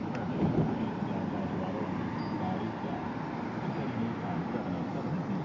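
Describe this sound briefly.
Steady road and engine noise heard from inside a moving car's cabin, with indistinct voices underneath.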